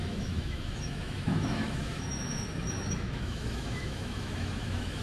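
City street traffic with a heavy vehicle's engine running close by, a steady low rumble. A sudden louder noise comes about one and a half seconds in.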